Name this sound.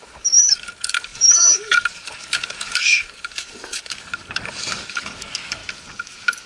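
dog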